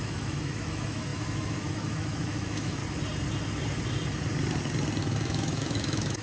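An engine idling steadily, a low even hum that eases off slightly near the end.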